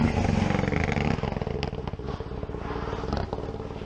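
Rally car engine running hard at high revs, with a rapid rough firing pulse, and two short sharp cracks about two and three and a half seconds in.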